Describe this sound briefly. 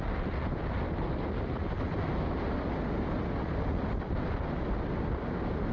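Steady wind buffeting the microphone over the rumble of an off-road jeep driving along a paved lane.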